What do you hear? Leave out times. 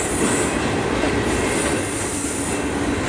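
Double-stack intermodal container train's well cars rolling past, a steady rumble of steel wheels on rail broken by repeated short spells of high-pitched wheel squeal.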